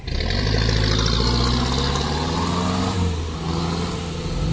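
Off-road 4x4's engine revving under load as it drives through a muddy track, starting abruptly about a third of half a second in and holding steady, with a brief change in pitch about two and a half seconds in.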